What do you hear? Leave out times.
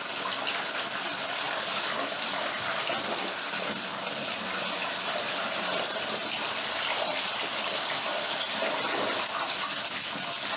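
Bathtub tap running steadily into the tub, a continuous rush of water.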